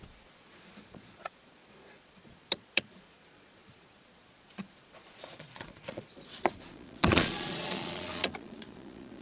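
Scattered knocks and clicks of ponies rubbing against a car's door, window and wing mirror, then, about seven and a half seconds in, a car's electric window motor whirs loudly as the side window lowers, settling into a steadier hum.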